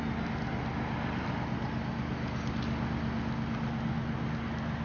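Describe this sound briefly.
Steady low engine hum at a ferry quay.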